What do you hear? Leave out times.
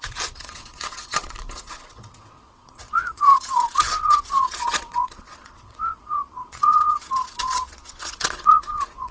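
Upper Deck hockey card pack wrappers crinkling and tearing as they are opened, in repeated bursts of rustling.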